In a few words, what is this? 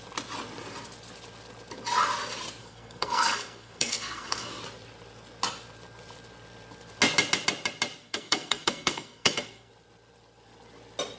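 ladle stirring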